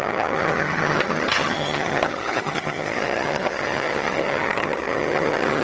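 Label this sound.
skateboard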